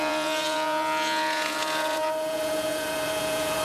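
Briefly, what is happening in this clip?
Restored stationary woodworking machine running with a steady, multi-toned motor and cutterhead whine.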